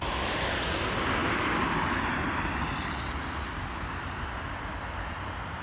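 Car passing on a wet road: tyre hiss swelling to its loudest about one and a half seconds in, then slowly fading, over a steady low rumble.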